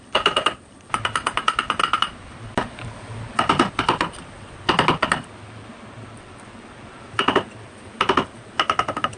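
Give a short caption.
Hand tool scraping and rubbing on a carved cypress wood block.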